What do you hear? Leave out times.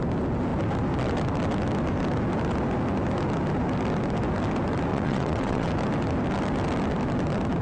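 Patrol car driving at about 100 mph: a steady, loud rush of road and wind noise.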